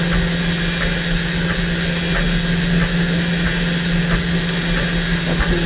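Printrbot Play 3D printer running a print: a steady low hum from its motors and fan, with faint light ticks.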